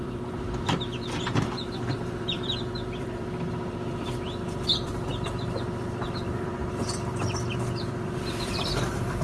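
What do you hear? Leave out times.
Newly hatched chicks peeping inside an egg incubator.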